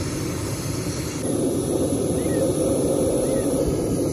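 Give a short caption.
Butane/propane cartridge camping stove burning under a camping kettle of water.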